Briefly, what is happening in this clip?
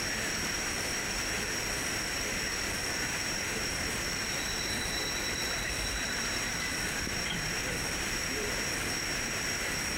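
Steady rushing, hiss-like noise of falling water from the light-and-mist waterfall display, with a thin, steady high-pitched whine above it.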